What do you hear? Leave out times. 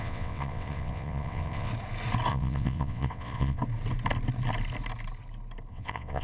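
Wind rushing over the camera on a hang glider in its final glide, a steady low rumble.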